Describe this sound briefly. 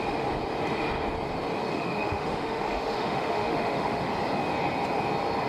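Jet aircraft engines running steadily at low power.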